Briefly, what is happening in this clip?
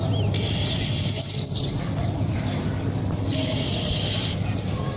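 Birds calling.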